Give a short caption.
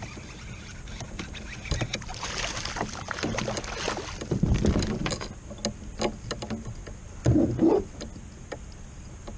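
Scattered knocks, clicks and rustles from an angler moving about in a Hobie Outback fishing kayak while reeling in and landing a bass.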